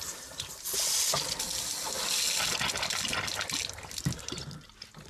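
Water gushing out of a travel trailer's hot and cold low-point drain lines as they are opened, splashing onto concrete, with a few knocks from the fittings being handled. The flow builds about a second in and dies down near the end. This is the plumbing being drained for winterizing.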